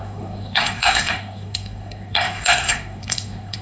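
Light metallic clinks and taps of spark plugs being lifted out of a Honda S2000 engine's plug wells with a magnetic pickup tool and knocking together in the hand, in several short clusters over a faint steady hum.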